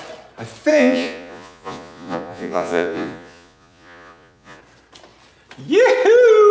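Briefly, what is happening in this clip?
Knocks and clicks of a plastic air filter housing cover being unclipped and pulled off, mixed with a man's wordless vocal sounds.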